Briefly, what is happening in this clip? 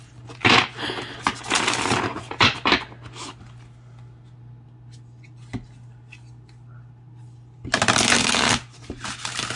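A deck of oracle cards being riffle-shuffled by hand.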